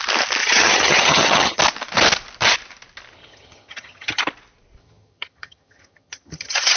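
Plastic wrapping crinkling and crackling as it is pulled off a new cricket bat, in two spells: one over the first three seconds, then again for the last two seconds, with a few clicks in between.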